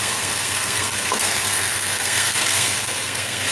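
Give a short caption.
Pork pieces sizzling as they fry in a non-stick wok, stirred with a spatula. A few sharp knocks of the spatula against the pan stand out over the steady sizzle.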